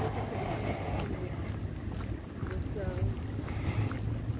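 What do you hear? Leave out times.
Wind rumbling on a handheld camera's microphone while walking outdoors, a steady low buffeting, with faint short calls or voices in the background now and then.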